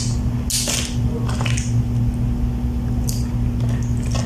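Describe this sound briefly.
Steamed blue swimming crab shells being cracked and pulled apart by hand: a dozen or so sharp, irregular cracks and snaps of shell, over a steady low hum.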